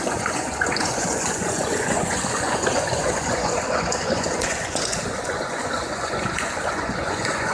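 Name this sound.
fish splashing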